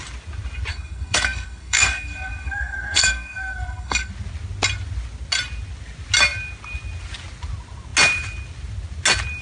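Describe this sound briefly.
Machete chopping at a thin woody stem.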